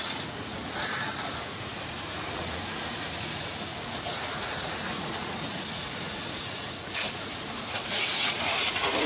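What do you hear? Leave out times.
Pressure washer water jet hissing steadily as it rinses foam off a car's bodywork, growing louder in several surges when the spray comes close.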